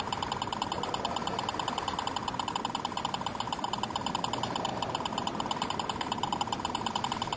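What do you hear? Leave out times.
Stalker lidar speed gun sounding a rapid, evenly pulsed tone while its trigger is held. It keeps up the tone while the gun fails to lock on, its display reading error E04: the laser jammer is defeating it.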